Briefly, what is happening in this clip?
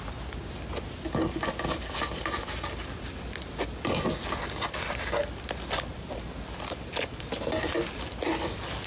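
Slime being kneaded and folded by hand with shaving foam: irregular sticky crackles and small pops, with sharper clicks here and there.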